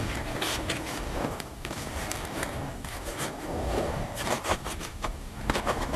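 Plastic bowl scraper dragged over a stencil on wet paper: repeated scraping and rubbing strokes, with a few light clicks.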